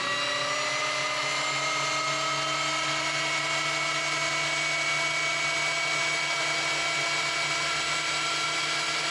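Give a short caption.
LEM electric meat grinder running as it grinds semi-frozen beef chuck through the coarse plate: a steady motor whine.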